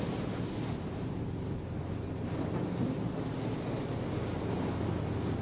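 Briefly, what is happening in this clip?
Wind buffeting the microphone over the wash of rough sea along a ship's hull.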